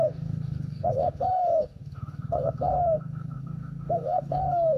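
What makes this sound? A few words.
dove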